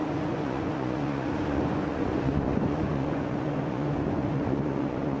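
A motorboat's engine running steadily while the boat is underway, heard from on board as a steady hum. Under it is a rush of wind and water noise.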